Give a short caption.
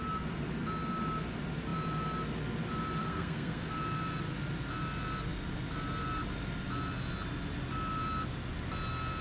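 Heavy construction machine's backup alarm beeping steadily over the low rumble of diesel engines.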